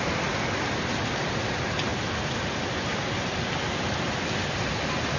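Steady hurricane rain falling on the lawn and the road, an even hiss with no let-up.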